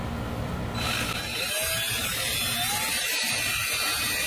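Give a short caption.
Cordless drill with a tiny drill bit running, boring a pilot hole for a strap button into the guitar body's glued-up screw hole.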